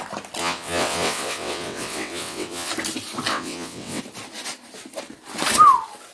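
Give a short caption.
Plastic-covered diamond painting canvas rustling and crinkling as it is rolled up by hand.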